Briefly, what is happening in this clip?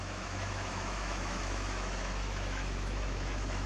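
Hino 500 dump truck's diesel engine running as the truck drives past on a gravel road.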